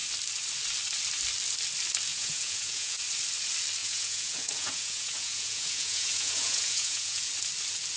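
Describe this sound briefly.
Ground meat frying in oil and garlic in a frying pan, a steady sizzle, beside a pan of spaghetti at the boil.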